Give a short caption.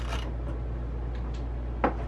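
Screwdriver backing out the small screws of a microwave's door switch holder.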